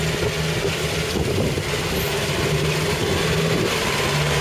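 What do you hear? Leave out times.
Toyota Land Cruiser 70-series engine running at low revs as the 4x4 crawls along a side slope, its note rising and falling and growing louder as it comes closer.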